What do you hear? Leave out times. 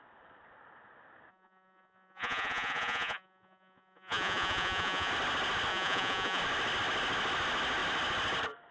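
Two bursts of full-auto fire from an airsoft electric gun right at the microphone, loud enough to distort.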